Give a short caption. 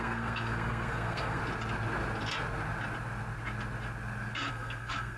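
A steady low mechanical hum throughout, with a few sharp metallic clicks and knocks from a metal pellet trap being taken apart by hand.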